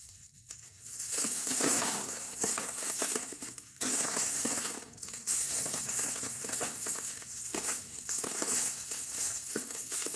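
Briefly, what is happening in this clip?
Dry sand-cement blocks being crushed and crumbled by hand, giving a dense, soft crackling crunch as they break apart and the grains spill into a plastic tub. The crumbling comes in uneven spells.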